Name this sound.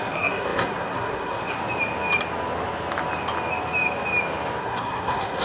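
bird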